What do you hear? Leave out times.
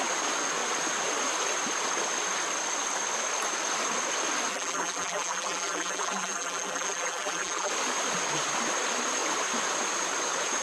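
Fast-flowing floodwater of a swollen river rushing past the bank, a steady, even wash of water noise.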